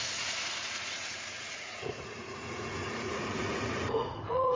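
Water poured into a hot, oiled frying pan of gyoza, hissing loudly as it flashes to steam: the steaming stage of pan-frying dumplings. The hiss cuts off abruptly about four seconds in.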